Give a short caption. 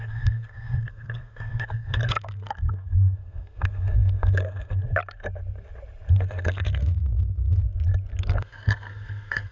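Outboard motor running steadily at speed.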